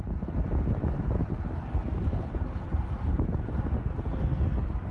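Wind buffeting the microphone: a steady low rumble with uneven gusts.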